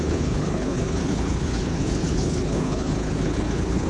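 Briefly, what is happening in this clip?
Go-kart engine revving up and down as the kart drives the corners of a race.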